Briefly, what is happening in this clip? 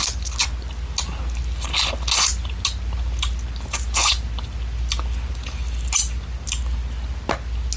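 Close mouth sounds of eating a ripe mango: biting, sucking and chewing the soft pulp off the fruit and its peel. Many sharp wet smacks and clicks, irregularly spaced.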